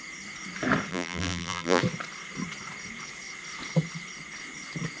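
Crickets chirping steadily in a quiet background, with a few brief, soft low sounds about one and two seconds in and a short knock near four seconds.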